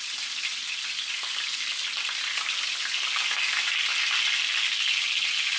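Salmon fillets frying in hot oil in a cast-iron skillet, pressed down with tongs: a steady sizzling hiss with scattered small pops, growing a little louder about halfway through.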